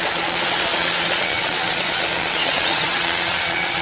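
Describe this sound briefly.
Large vertical band saw running steadily as boards are fed through it: a constant machine hum with sawing noise and no pauses.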